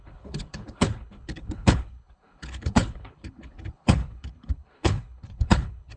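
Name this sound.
nail gun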